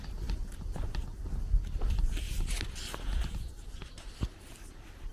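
Footsteps on a sandy dirt lane, a run of short irregular scuffs and knocks that grow sparser and quieter in the last couple of seconds.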